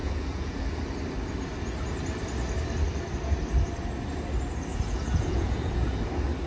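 Sydney Trains suburban electric train pulling away from the platform and fading into the distance: a low, steady rumble.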